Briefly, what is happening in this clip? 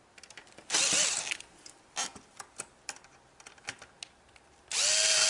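Ryobi cordless drill-driver driving screws into a wooden keyboard-stand panel, run in five short bursts.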